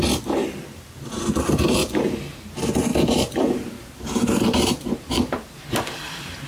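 Fabric shears cutting through a shirt sleeve: a series of short rasping snips as the blades close through the cloth, about one a second with uneven gaps.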